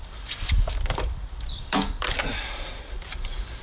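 Knocks and clunks of a petrol hedge cutter and a strimmer being handled and swapped. There are several sharp knocks, the loudest about two seconds in with a short ring after it, over a low rumble.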